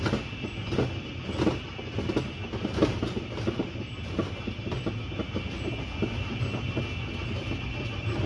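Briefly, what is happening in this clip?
Small ride-on visitor train rolling along, its wheels clicking and rattling irregularly over the track above a steady low rumble.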